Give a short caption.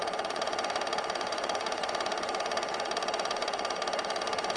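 8mm film projector running: a steady mechanical whir with several fixed tones, unchanging throughout.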